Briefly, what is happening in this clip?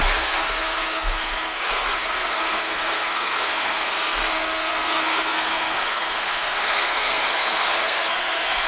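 Electric plunge router with a straight bit and guide bushing running and cutting a shallow hinge mortise in wood through a template.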